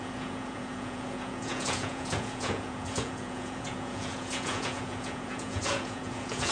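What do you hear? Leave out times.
Kitchen handling noises.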